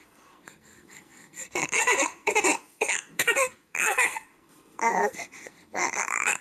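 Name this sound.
baby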